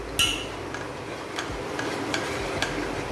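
A hand stirring a thin yogurt batter in an enamel pot, with a sharp clink under half a second in and light scattered knocks against the pot.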